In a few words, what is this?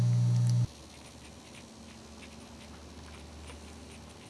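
mains hum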